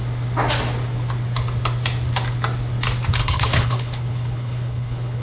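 Computer keyboard typing: a quick, uneven run of keystrokes through the first four seconds, then it stops.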